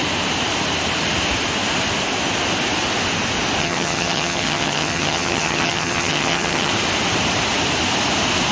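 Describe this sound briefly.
Steady wash of ocean surf, an even rushing noise with no change through the stretch.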